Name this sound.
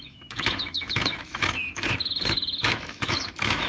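wooden blocks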